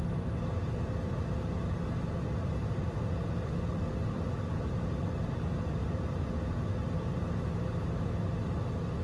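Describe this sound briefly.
Steady in-cabin noise of an Airbus A320-200 climbing: the low rumble of engines and airflow heard from a seat over the wing, with a few steady humming tones running through it.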